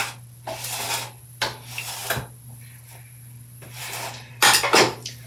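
Hairbrush bristles dragged through hair in several uneven rasping strokes, the loudest pair about four and a half seconds in.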